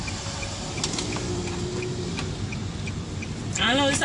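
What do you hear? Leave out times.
Car cabin noise while driving, a steady low rumble of engine and road.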